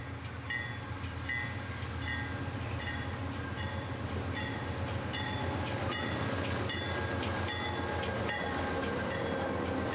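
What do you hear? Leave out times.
Amtrak California bilevel passenger train passing close by, its wheels clicking over the rail joints under a steady rumble.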